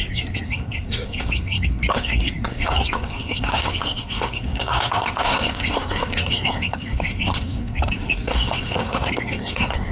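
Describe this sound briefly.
Month-old chicks pecking dried corn from a plastic feeder tray: rapid, irregular taps of beaks on plastic, mixed with short cheeping calls.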